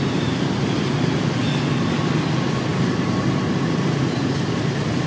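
Steady low rumbling ambient noise with no distinct events and no calls from the monkey.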